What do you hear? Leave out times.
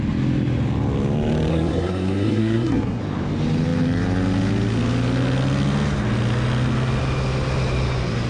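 Supermoto motorcycle engine heard from onboard the bike, the pitch climbing with throttle, dropping back at each upshift and falling off when slowing for the corners, again and again as it laps. Wind hiss on the microphone runs under the engine.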